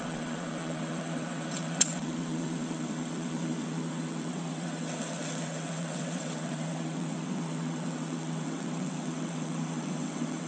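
A steady mechanical hum from a running motor, unchanging throughout, with a single short click about one and a half seconds in.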